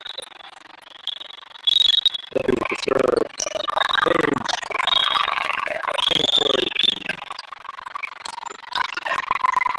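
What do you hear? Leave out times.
Indoor volleyball play in a large echoing hall: bursts of shouting and cheering from players and spectators, with short high squeaks and sharp hits scattered through.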